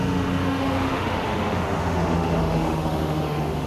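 An engine running close by, its pitch dropping about a second in.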